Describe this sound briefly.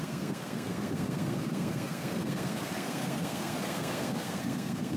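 Heavy surf breaking and washing up the shore in strong wind. Wind buffets the microphone in a steady low rumble that swells and eases with the gusts and the waves.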